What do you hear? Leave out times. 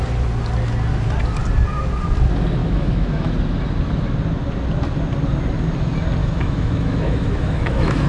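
Outdoor traffic ambience: a steady low rumble of road vehicles, with faint voices and a few light knocks.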